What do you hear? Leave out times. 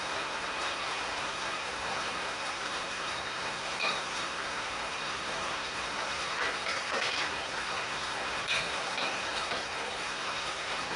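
Steady rain noise, with a few short metal clicks as the crankshaft pulley of a freshly assembled VW 1915 cc long block is handled and turned by hand to check that the engine still turns over.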